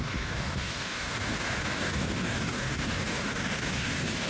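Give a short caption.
Shore-break waves breaking and washing up the sand in a steady low roar, with wind buffeting the microphone.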